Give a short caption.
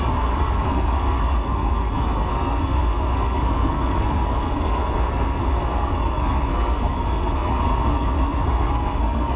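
Motorcycle on the move: a steady, loud rumble of engine, road and wind noise that never lets up.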